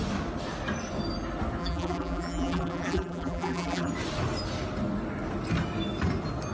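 Steady workshop machinery noise with scattered sharp clicks and knocks; the loudest knock comes about six seconds in.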